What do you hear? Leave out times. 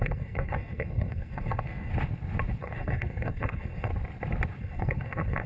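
Footsteps and gear rattling of a soldier ruck marching on a dirt track, heard as many small irregular clicks and knocks over a low wind rumble on the microphone.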